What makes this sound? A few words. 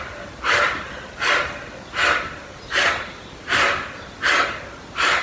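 breathing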